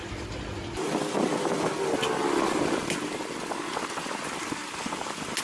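A low rumble for about a second, then scattered light clicks and knocks over a steady background hiss as ducks on metal skewers are handled and basted on a metal tray.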